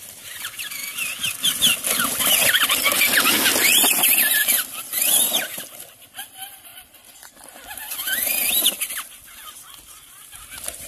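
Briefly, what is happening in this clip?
Traxxas Rustler XL-5 RC truck's brushed electric motor whining in several bursts of throttle, the pitch rising and falling as it speeds up and slows, with the tyres churning on loose gravel.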